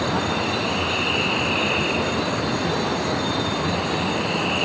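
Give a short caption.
Steady rushing of a river flowing over stones.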